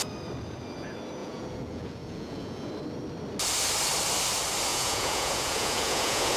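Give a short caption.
Antonov An-74 twin turbofan jet passing low and landing on the ice: a high engine whine sliding down in pitch over a loud rush of jet noise, in several edited pieces that cut in and out. It ends in a long steady rush that stops abruptly.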